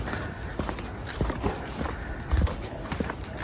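Footsteps of a person walking along a paved park path, a run of short knocks, with a heavier thump about two and a half seconds in.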